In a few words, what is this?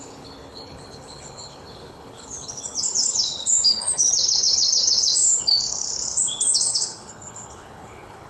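bird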